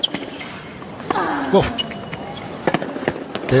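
A tennis rally on a hard court: a series of sharp strikes of racket on ball, with a player's grunt on a shot about one and a half seconds in.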